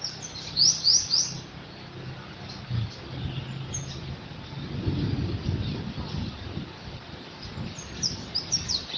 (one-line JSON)
{"title": "Captação Realizada atrás da Garagem da UFRB", "date": "2020-10-30 11:07:00", "description": "Sons da Garagem da UFRB, momento sem atividades presenciais devido a COVID-19.", "latitude": "-12.66", "longitude": "-39.08", "altitude": "221", "timezone": "America/Bahia"}